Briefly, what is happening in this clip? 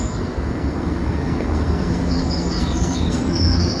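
Songbird singing in several short phrases of quick, high repeated notes, with pauses between them, over a steady low background rumble.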